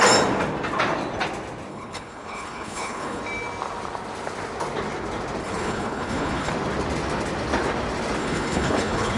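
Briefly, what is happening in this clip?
Freight cars starting to roll.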